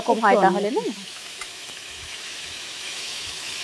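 Cauliflower florets frying in hot oil in a nonstick kadai, a steady sizzle, turned now and then with a spatula.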